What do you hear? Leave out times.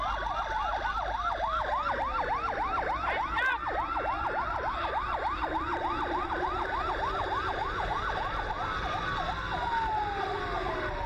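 Several emergency sirens of a fire-brigade convoy sounding together.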